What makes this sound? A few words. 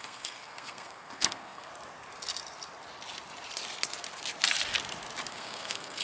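kettle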